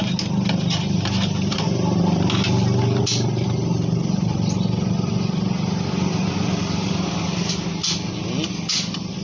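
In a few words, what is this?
capacitor bracket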